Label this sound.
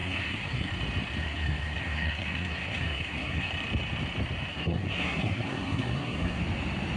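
garbage truck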